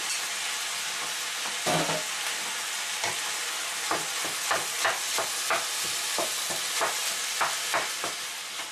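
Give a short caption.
Rice, minced chicken and vegetables sizzling in a frying pan while a wooden spatula stirs and turns them, with frequent clicks and taps of the spatula against the pan.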